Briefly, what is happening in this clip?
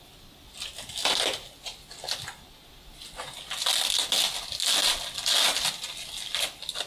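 A knife cutting and hands tearing open a white plastic-foam packaging sleeve, in scattered rustling bursts.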